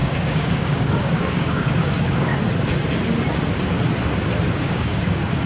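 Steady outdoor background rumble, like distant traffic, with a few short, high chirps scattered through it.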